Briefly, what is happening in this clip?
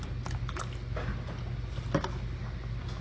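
Sticky glue-and-borax slime being stirred and kneaded by hand in a bowl.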